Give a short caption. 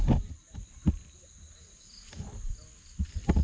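Irregular low thumps, knocks and scrapes of a person scrambling up a tree trunk, the body-worn camera jolting and knocking as he climbs.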